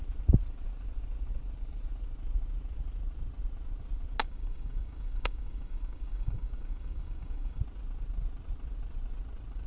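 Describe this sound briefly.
A vehicle engine idling as a steady low rumble.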